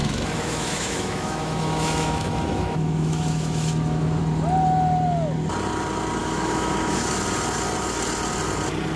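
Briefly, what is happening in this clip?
Small Briggs & Stratton petrol engine of a Mighty Mac wood chipper running steadily while brush is fed through the chipper. The sound shifts in level and tone at several cuts in the footage.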